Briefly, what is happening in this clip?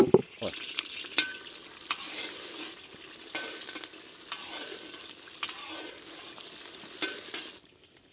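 Food sizzling in hot fat in a pan.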